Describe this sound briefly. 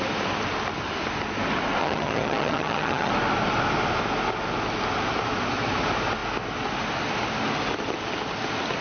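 Tyres hissing on a wet road as traffic passes, over steady rainfall.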